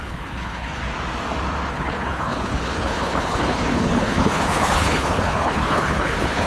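Steady rushing outdoor background noise that slowly swells to its loudest about five seconds in, then eases a little.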